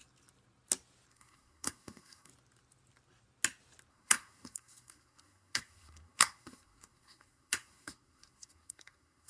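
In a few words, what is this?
slime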